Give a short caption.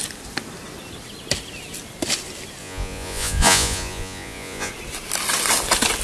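Wooden logs knocking against each other as firewood is handled on a woodpile.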